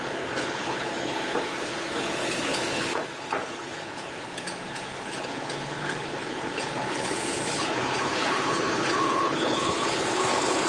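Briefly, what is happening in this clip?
Construction site din: machinery running continuously.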